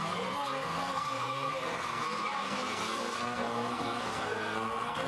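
Two drift cars sliding in tandem, their engines revving up and down over a steady high tyre squeal.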